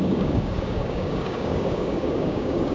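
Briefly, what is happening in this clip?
Turbulent river water churning and rushing through the rapids below a low-head dam, a steady full rush of whitewater.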